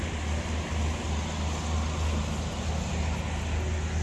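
Steady low rumble of city street background, with traffic noise.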